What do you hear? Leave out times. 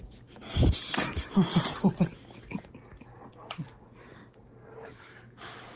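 A dog sniffing and breathing right against the microphone.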